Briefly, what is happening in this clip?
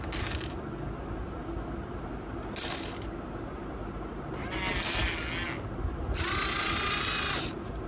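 Yigong RC toy excavator's small electric motors and gearboxes whirring in short bursts, one after another, as the boom, arm and bucket are driven, with a few sharp clicks in between.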